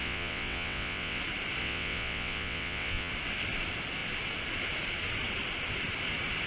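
Steady rush of whitewater pouring over a waterfall into its churning pool, an even hiss with no breaks.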